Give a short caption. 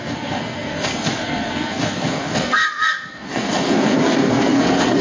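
London Underground A Stock electric train approaching and passing underneath, its running noise on the rails growing louder.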